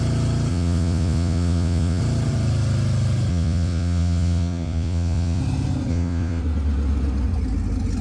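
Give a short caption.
MerCruiser 350 MPI V8 sterndrive engines idling.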